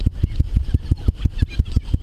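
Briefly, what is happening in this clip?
An engine running steadily at idle.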